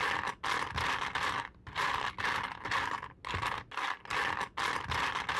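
Rhythmic intro track made of scratchy, rattling noise bursts repeating just under once a second, with a soft low thump every couple of seconds.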